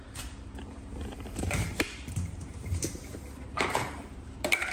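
A few scattered knocks and clicks of hard objects being handled over a low background hum; the vacuum cleaner is not yet running.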